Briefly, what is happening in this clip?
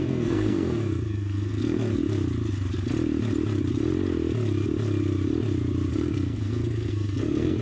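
A 140 cc YX single-cylinder four-stroke pit bike engine running under load off-road.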